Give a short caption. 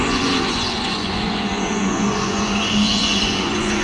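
Racing go-kart heard from onboard.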